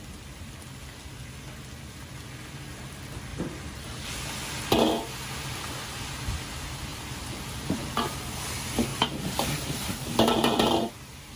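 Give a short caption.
Food sizzling in a carbon-steel wok over a gas wok burner, with a metal ladle clacking and scraping against the pan. The sizzle surges loudly several times as the wok is tossed.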